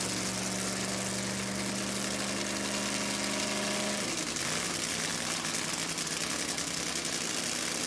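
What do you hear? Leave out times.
Supercharged nitromethane-burning V8 engines of Top Fuel Funny Cars running with the bodies raised, warming up before a run.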